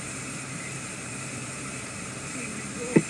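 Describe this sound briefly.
A video's soundtrack playing through a TV speaker and picked up by a phone.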